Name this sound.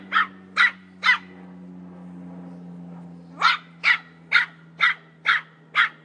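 dog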